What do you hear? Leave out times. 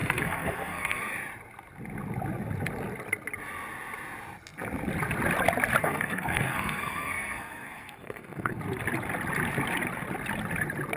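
A scuba diver breathing through a regulator underwater.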